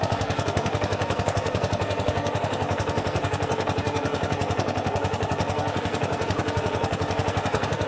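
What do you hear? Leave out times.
Diesel generator starting.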